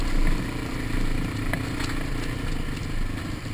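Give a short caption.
Dirt bike engine running under way on a rough, stony dirt track, with rattling and clatter from the bike over the ground and wind on the microphone.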